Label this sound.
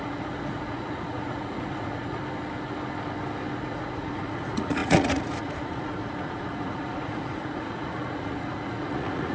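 lathe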